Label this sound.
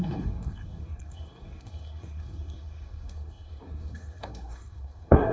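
shotgun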